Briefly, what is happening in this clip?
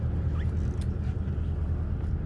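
Fishing boat's engine idling with a steady low hum.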